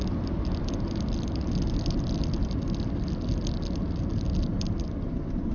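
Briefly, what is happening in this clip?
Road and engine noise of a moving car picked up by a dashcam inside the cabin: a steady low rumble with many small sharp clicks and rattles.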